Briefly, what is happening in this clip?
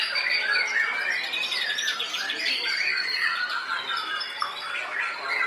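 White-rumped shamas (murai batu) singing at full volume: a dense, unbroken stream of varied whistles, rapid trills and chattering phrases, several birds overlapping.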